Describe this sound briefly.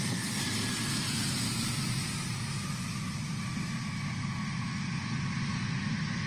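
Engines of a four-engine widebody jet airliner roaring as it lands and passes close by, with a whine that falls in pitch as it goes past.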